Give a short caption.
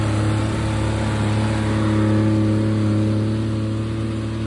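Timberjack skidder's engine running as the machine drives along a skid trail, heard loud from the operator's seat.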